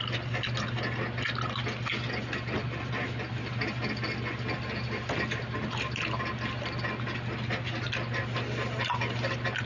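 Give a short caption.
Wet mouth sounds of grapes being bitten off a hanging bunch and chewed: irregular smacks and sharp clicks over a steady low hum.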